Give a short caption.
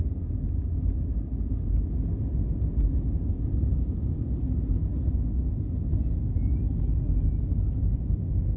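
Cabin noise on an Airbus A320neo's takeoff roll: the engines at takeoff thrust and the landing gear rumbling on the runway make a loud, steady low rumble.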